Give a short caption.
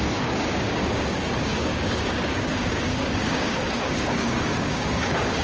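Freight cars of a long mixed freight train rolling steadily past: a continuous loud rumble and clickety-clack of steel wheels over the rails as boxcars and tank cars go by.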